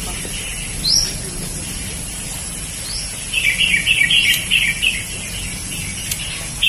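Small birds chirping: a few single short rising chirps, then a quick run of repeated chirps in the middle and another cluster near the end, over steady low outdoor background noise.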